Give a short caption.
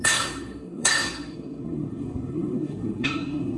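Hand hammer striking a red-hot 1-inch steel bar held upright in a tool, forging its tenon.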